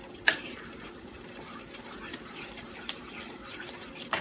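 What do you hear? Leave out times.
Wooden spoon stirring thick white gravy in a nonstick skillet.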